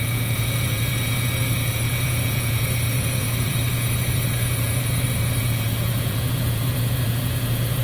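Brown & Sharpe No. 1 cylindrical grinder running steadily during final spark-out passes: a strong, even hum with several thin, steady high whines over it.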